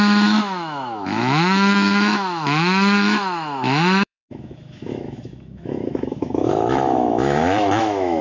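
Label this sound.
chainsaw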